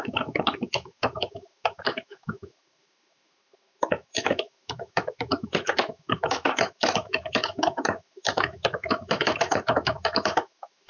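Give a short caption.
Typing on a computer keyboard: quick runs of keystrokes broken by a few short pauses.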